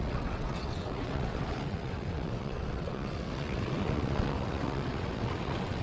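Ocean surf washing in steadily, with wind buffeting the microphone.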